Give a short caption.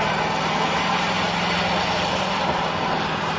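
GMC pickup's 4.8-litre V8 running at steady high revs during a burnout on a snowy lot.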